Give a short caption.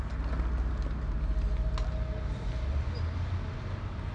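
Heavy diesel engines of John Deere track excavators running under load while digging concrete debris, the engine note rising and falling as the machines work, with occasional clanks.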